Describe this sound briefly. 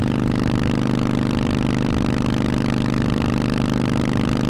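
Harley-Davidson Forty-Eight's 1200 cc V-twin through Vance & Hines exhaust pipes, running steadily under way.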